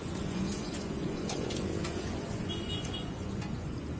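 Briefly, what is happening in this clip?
Steady rumble of street traffic, with a few sharp clicks and short metallic clinks scattered through it: eggs cracked against a stainless steel mug and a spoon knocking inside it.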